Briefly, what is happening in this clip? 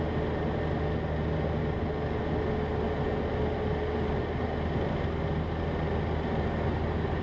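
A Jabiru light aircraft's piston engine and propeller droning steadily in flight, heard from inside the cockpit.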